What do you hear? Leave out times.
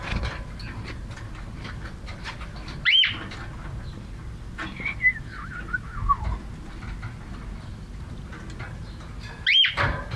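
Caged Pennant's (crimson) rosella singing: loud, clear whistled notes, some sliding down in short runs of falling notes, others single ringing whistles.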